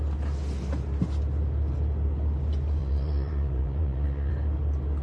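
Steady low rumble of a car's engine heard inside the cabin, with a faint click about a second in.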